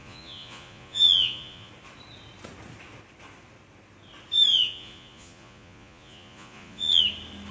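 Caged opior jawa (cucak gentong, Javan grey-throated white-eye) calling: three loud, sharp notes about every three seconds, each sliding quickly downward, with softer calls of the same kind between them.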